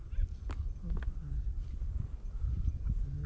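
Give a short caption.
Wind rumbling on the microphone.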